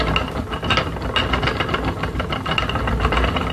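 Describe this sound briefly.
Wooden spinning wheel running steadily as merino wool is spun, its turning wheel, flyer and bobbin giving a regular, rhythmic clicking and rattling.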